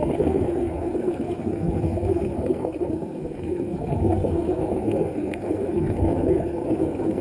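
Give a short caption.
Muffled underwater sound heard through a waterproof camera housing.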